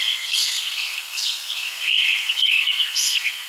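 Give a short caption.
Small birds chirping and singing together in a busy chorus of short, high calls, many overlapping.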